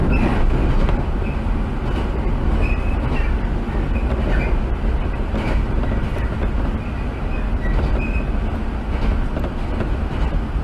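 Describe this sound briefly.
Inside a JR 115 series electric train running along the line: a steady rumble of wheels on the rails.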